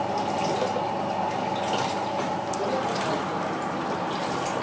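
Steady hum of a powered LED light rig with a cooling fan, a band of tone just under 1 kHz, with faint irregular ticks.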